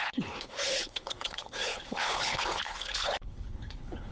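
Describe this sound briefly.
Splashing and rustling in wet grass and shallow water, with scattered clicks of handling.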